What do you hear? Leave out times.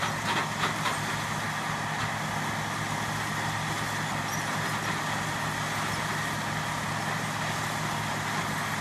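Large engine running steadily at constant speed, an even mechanical hum with no break or change in level.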